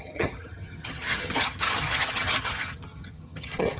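Handling sounds on a kitchen counter: two sharp knocks, then a crinkling, rustling noise for about two seconds, and another knock near the end.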